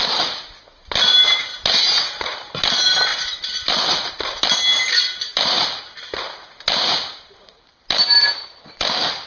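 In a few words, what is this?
gunshot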